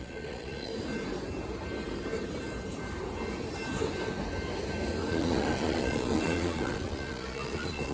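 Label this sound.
freight train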